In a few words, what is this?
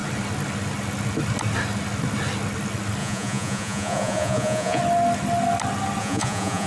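computer mouse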